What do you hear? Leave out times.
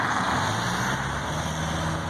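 Road traffic on a busy multi-lane street.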